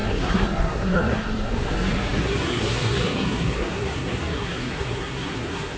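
A motor vehicle running, with a steady engine and road rumble that gets a little quieter in the second half.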